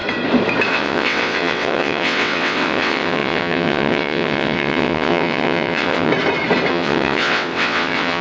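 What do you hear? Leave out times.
Freight train cars (autoracks, boxcars, covered hoppers) rolling past close by: a loud, steady rumble and rattle of wheels on rail, with occasional sharp clicks.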